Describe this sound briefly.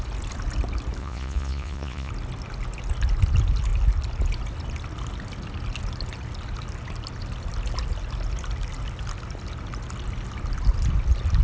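Running stream, a steady rush of water.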